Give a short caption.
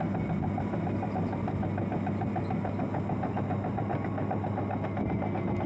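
Komatsu D65PX crawler dozer's diesel engine running loud and steady under load as it pushes earth, with the rapid clatter of its steel tracks.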